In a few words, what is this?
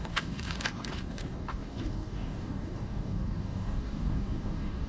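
water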